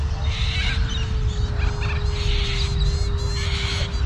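Distant electric RC plane, an E-flite Cirrus SR22T, its motor and propeller giving a faint steady hum that sinks slightly in pitch. Under it is a low wind rumble on the microphone, and small birds chirp now and then.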